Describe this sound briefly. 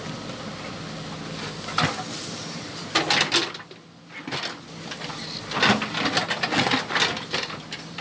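JCB backhoe loader's diesel engine running steadily while the backhoe digs, with irregular knocks and clatter of the steel bucket scraping and striking stones in rocky soil.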